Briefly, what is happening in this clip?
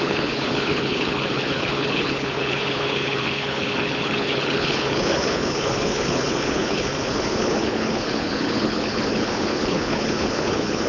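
Electric motor and propeller of a Bixler-style foam RC plane in flight, heard through its onboard camera's microphone: a steady motor drone and a high whine over rushing wind.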